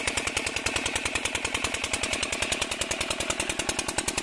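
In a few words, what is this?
diesel engine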